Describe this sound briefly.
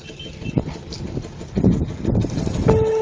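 Ringback tone from a mobile phone's speaker.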